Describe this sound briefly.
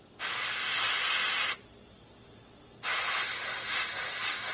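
Gravity-feed airbrush spraying paint, a steady hiss of air.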